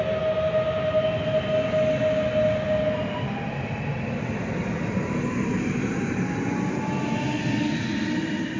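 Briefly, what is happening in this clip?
Electric multiple unit passing close by along the platform: a steady rumble of wheels on rail.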